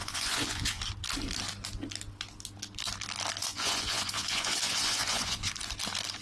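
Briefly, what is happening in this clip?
Thin clear plastic bags crinkling and rustling as they are handled and keychains are pulled out, in two long spells with scattered crackles between.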